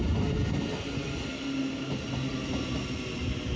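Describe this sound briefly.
A series of passing trains with cuts between them.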